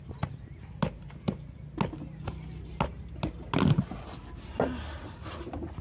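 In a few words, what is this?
wooden spoon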